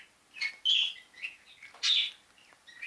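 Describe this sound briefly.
Budgerigar chirping and chattering.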